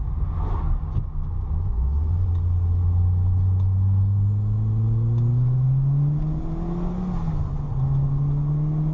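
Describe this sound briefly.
Peugeot 205 Dimma's turbocharged engine heard from inside the cabin.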